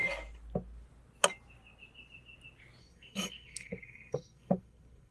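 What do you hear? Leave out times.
A wooden spoon clinking and scraping against a glass bowl and a wide metal pan.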